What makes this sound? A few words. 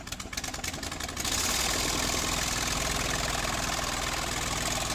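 wood chipper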